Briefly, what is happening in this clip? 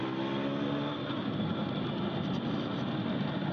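Motorcycle engine running through city traffic.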